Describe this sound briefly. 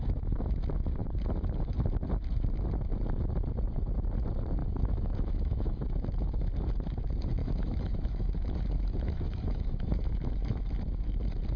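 A mountain bike rolling fast down a dirt woodland trail, heard through a seatpost-mounted camera: a constant rumble of wind buffeting and tyres on the ground, with many small knocks and rattles from the bike over the rough surface.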